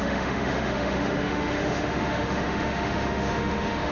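Interior noise of a Volvo B10BLE single-deck bus under way, heard from a passenger seat: its rear-mounted six-cylinder diesel and driveline giving a steady drone with a thin whine that edges up a little in pitch from about a second in, with faint light rattles from the body.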